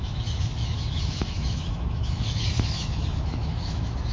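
Outdoor background noise: a steady low rumble with a faint hiss over it, and two faint clicks about a second and a half apart.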